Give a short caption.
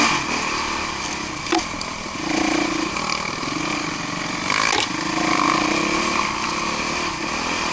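Dirt bike engine running on a trail, its pitch rising and falling with the throttle, with several sharp knocks.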